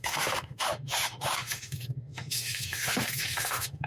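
Scissors cutting through a sheet of sublimation paper, a series of irregular snips.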